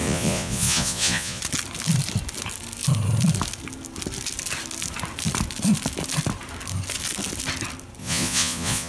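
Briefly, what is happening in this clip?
A small dog tugging and chewing on a rubber chicken toy held in a person's hand: irregular rustling, crinkling and scraping, with scattered brief low sounds.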